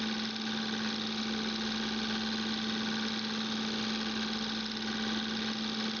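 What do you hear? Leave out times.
Film projector running: a steady mechanical whir with a constant low hum that never varies.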